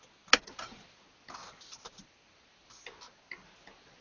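Scattered clicks of a computer mouse and keyboard: one sharp click about half a second in, then lighter clicks in small groups.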